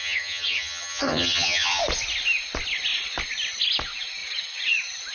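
Forest ambience of many small birds chirping and twittering. Four sharp clicks or taps come at even spacing in the middle.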